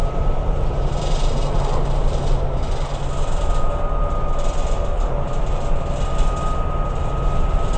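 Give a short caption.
Volvo B9TL double-decker bus's 9-litre six-cylinder diesel running under way, heard from inside the passenger saloon.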